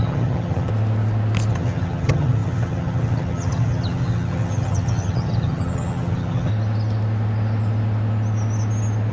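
A Class 55 Deltic diesel locomotive's two Napier Deltic engines give a steady low drone as it pulls its coaches along. Birds chirp high above it, and there are two sharp clicks about one and a half seconds in.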